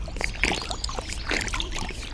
inside the pool, mariborski otok - whirl ... in pool